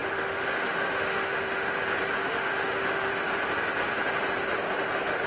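F-35B fighter jet's engine running steadily: an even rushing noise with a held whine.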